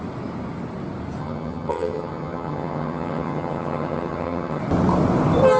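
Large bus driving past with its engine running, giving a short two-tone horn toot about one and a half seconds in. Near the end a louder bus engine and a longer two-tone horn blast begin.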